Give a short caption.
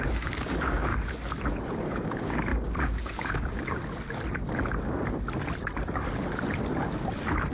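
Wind buffeting the microphone close to the water, with choppy sea sloshing and splashing against the plastic hull of a sit-on-top kayak. The water noise is continuous, broken by frequent short, irregular splashes.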